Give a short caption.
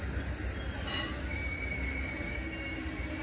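Amtrak California Zephyr passenger train rolling slowly into the station: a steady low rumble from the double-deck Superliner cars and the diesel locomotives ahead.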